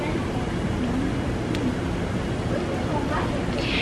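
Steady low rumble of outdoor background noise with faint voices of people outside, and a single click about halfway through.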